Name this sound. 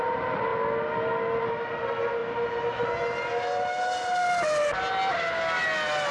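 race car engine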